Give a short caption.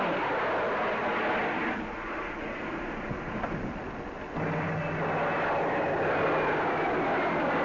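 Jet fighter flying past, its engine noise rising and falling in waves.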